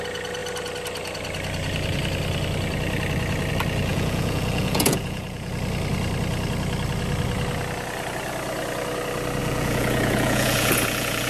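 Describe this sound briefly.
John Deere 35D mini excavator's Yanmar diesel engine idling steadily.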